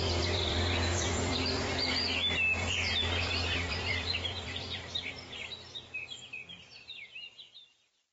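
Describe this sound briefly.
Birds chirping and twittering over a steady low hum.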